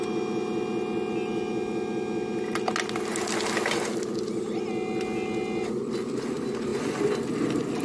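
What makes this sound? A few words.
RC truck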